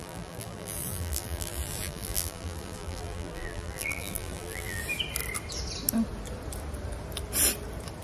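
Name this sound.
bird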